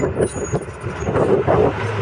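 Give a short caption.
John Deere 690E LC excavator running, its six-cylinder turbo diesel and steel-tracked machinery giving a continuous clattering rumble.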